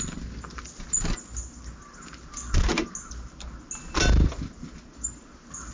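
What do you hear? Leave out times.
Crows cawing in several harsh bouts of repeated calls, over short high chirps of small birds and scattered sharp taps.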